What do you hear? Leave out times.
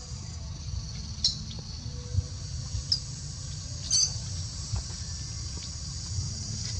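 Baby long-tailed macaque giving short, high-pitched squeaks, about six of them.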